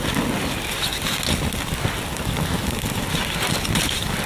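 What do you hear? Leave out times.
Small campfire of dry twigs burning.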